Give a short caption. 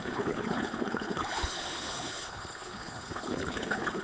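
Scuba diver breathing through a regulator, heard underwater.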